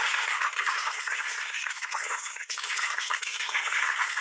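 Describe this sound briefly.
Trigger spray bottle sprayed in very fast repeated pumps, making a rapid, almost unbroken train of hissing sprays with a few short pauses, recorded close on an earphone microphone.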